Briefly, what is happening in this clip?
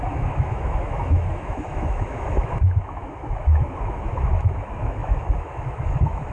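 Muffled underwater noise from a submerged camera: water sloshing and rumbling against the camera, with many irregular low knocks and bumps.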